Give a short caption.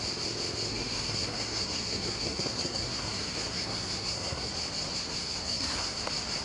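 A steady, high-pitched insect chorus that runs on without a break.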